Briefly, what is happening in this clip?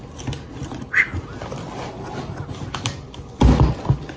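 A cardboard shipping box being handled: scattered scrapes and taps.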